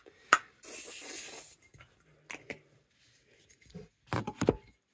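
Setting spray misted toward the face in one hiss lasting about a second, with a sharp click just before it and a few knocks and clicks afterwards.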